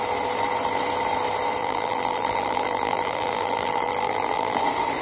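Electric kitchen grinder running its small dry-grinding jar, blending powdered spices into masala with a steady motor whine. The motor cuts off abruptly near the end.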